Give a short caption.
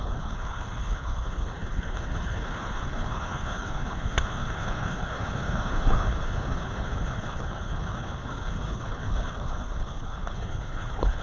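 Water rushing and splashing along the hull of a Fanatic ProWave stand-up paddleboard as it is paddled and glides, steady with a low rumble and a few louder swells.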